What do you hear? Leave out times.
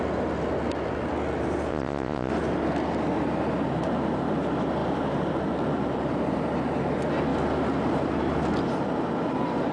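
Steady rushing drone of a Boeing 737-700's cabin in cruise: engine and airflow noise.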